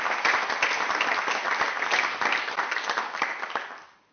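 Audience applauding: many hands clapping together, fading out about three and a half seconds in.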